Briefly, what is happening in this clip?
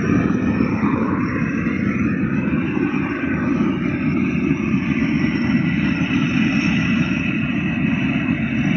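Antique stationary gas engine running steadily, a dense low mechanical chugging.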